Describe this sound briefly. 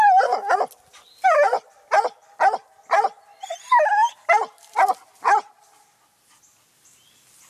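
Black and tan coonhound pup barking up a tree: short choppy barks in quick succession.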